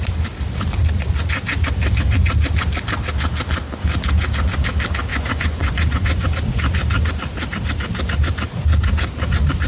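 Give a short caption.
Hairless guinea pig chewing a juicy cherry tomato: rapid, wet, close-up crunching and smacking clicks, fast and continuous with brief pauses.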